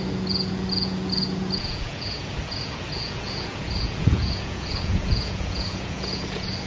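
A cricket chirping steadily, about two chirps a second, over a low steady hum that stops about one and a half seconds in.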